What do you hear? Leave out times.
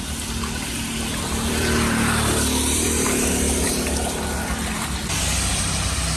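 A car passing on the wet road.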